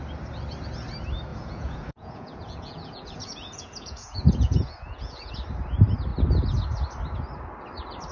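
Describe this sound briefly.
Several songbirds singing together in a morning chorus: many short, overlapping high chirps and trills.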